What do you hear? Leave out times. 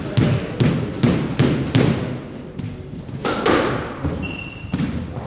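A squash rally: the ball is struck by rackets and smacks off the court walls, several sharp echoing hits.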